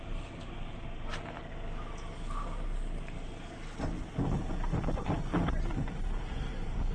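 Heavy vehicle's engine running steadily, heard inside the cab, with voices talking from about four seconds in.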